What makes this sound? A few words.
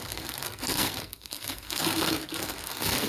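plastic bag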